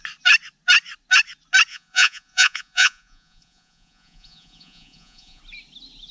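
Wooden turkey box call run by hand in a series of eight raspy hen yelps, evenly spaced and loud, imitating a hen turkey to draw in a gobbler.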